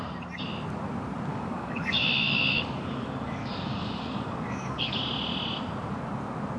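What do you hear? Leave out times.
Red-winged blackbirds singing: about six short, buzzy, trilled songs.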